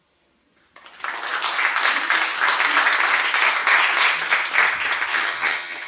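Audience applauding: the clapping starts about a second in, swells quickly, holds, then dies away near the end.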